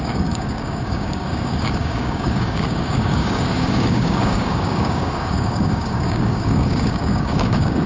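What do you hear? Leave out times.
Bicycle ride on a wet city street heard from a handlebar-mounted camera: steady rumble of tyres and wind, with knocks as the bike jolts over bumps.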